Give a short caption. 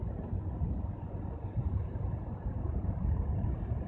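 Steady low rumble of a departing livestock carrier ship's diesel engines and its tug.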